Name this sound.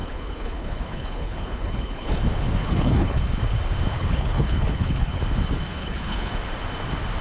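wind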